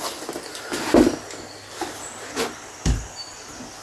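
A few soft knocks and thumps from handling a spring air rifle as it is raised into aim, the sharpest about a second in and a low thump about three seconds in.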